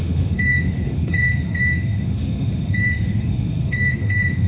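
Wall oven's control panel beeping as its keypad is pressed to set a 450° preheat: about seven short, high beeps, a few held a little longer, over a steady low rumble.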